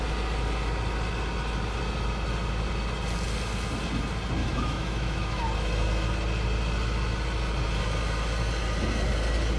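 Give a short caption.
Kubota SVL90-2 tracked loader's 92 hp diesel engine running steadily while the loader arms are worked.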